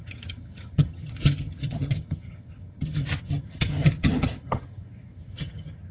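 Small clicks, taps and light knocks from handling a circuit board with green plastic screw-terminal blocks and working a small screwdriver into it. The clicks come in a scattered run from about a second in to about four and a half seconds in, with the sharpest near the start of that run.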